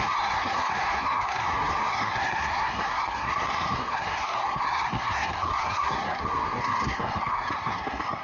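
A huge flock of sandhill cranes calling together: a dense, unbroken chorus of rolling calls, with a low gusty rumble underneath.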